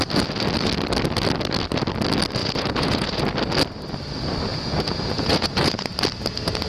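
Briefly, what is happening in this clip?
Wind buffeting the microphone of a motorcycle-mounted camera at riding speed, a steady loud rush with rapid gusty fluctuations over the motorcycle's running and road noise.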